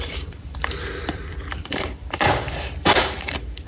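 Box cutter blade scraping and slicing at the plastic shrink-wrap on a trading-card booster box: a few short, sharp strokes in the second half, faint.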